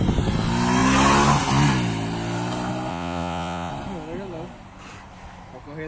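Honda Fan 125's single-cylinder pushrod engine revving up as the motorcycle accelerates away, its pitch climbing and briefly dipping about two seconds in. It then holds a steady note as it fades into the distance.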